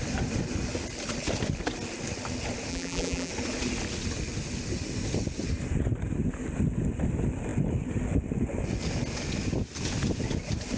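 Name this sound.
rumble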